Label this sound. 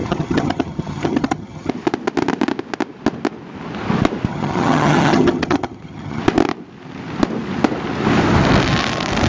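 fireworks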